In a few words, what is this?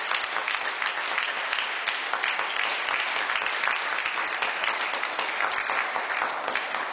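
audience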